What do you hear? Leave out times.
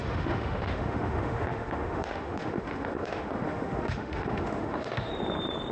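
Fireworks going off over a city: a dense, continuous crackle of many bangs.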